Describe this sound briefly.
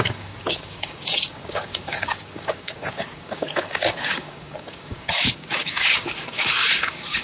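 Collage papers being handled, torn and cut with scissors: irregular rustling and tearing with scattered sharp snips and clicks.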